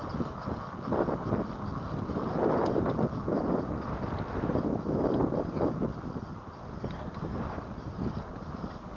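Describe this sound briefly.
Wind buffeting the microphone and tyre rumble from an electric bicycle riding over a cracked concrete sidewalk, with irregular knocks as the wheels cross cracks and slab joints.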